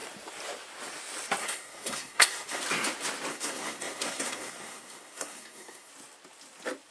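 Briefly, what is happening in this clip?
Rustling, clinking and light knocking of tools and parts being handled on a cluttered workbench, with a handful of sharper clicks.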